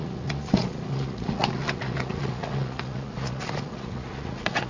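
Scattered light knocks and clicks of packaging and gear being handled during unpacking, the sharpest about a second in, over a steady low hum.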